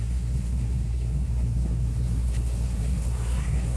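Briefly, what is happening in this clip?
Car engine idling steadily, with a deep, even hum that does not change in pitch.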